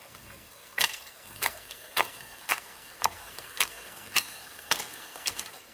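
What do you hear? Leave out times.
A faint steady trickle of water.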